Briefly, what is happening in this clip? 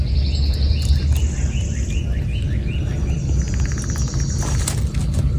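Outdoor ambience of small birds chirping.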